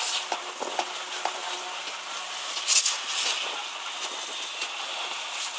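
Concrete pour: a concrete pump truck runs steadily, with short hissing bursts every few seconds. Hand tools knock a few times early on as wet concrete is raked.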